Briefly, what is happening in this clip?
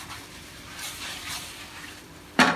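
Water from a kitchen tap running and splashing in a sink while a glass bowl and a wooden utensil are washed by hand.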